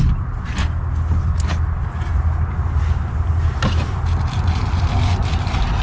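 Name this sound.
brake caliper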